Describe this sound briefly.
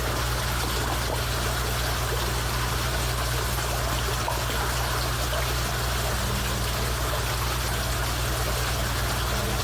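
Koi pond water running and trickling steadily, with a low steady hum underneath.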